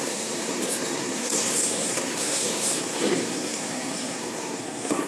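Radiator cooling fans of a 2004 Nissan 350Z running at high speed, switched on by a scan-tool actuation test: a steady rush of air with a low hum underneath, which is very noisy. A few light taps come near the middle and near the end.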